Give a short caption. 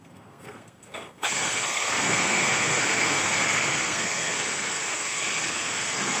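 Electric drill with a hinge-boring bit cutting a concealed-hinge cup hole into plywood. After a few light clicks.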